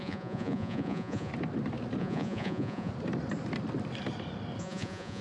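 Baitcasting reel being cranked to retrieve a frog lure, giving an irregular run of small clicks and knocks over a steady rushing noise.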